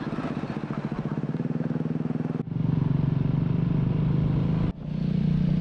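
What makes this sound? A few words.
scooter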